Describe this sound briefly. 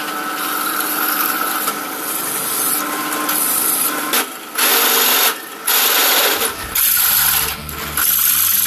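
Drill press running with a steady motor whine while a twist drill bores into a metal tube held in a machine vise.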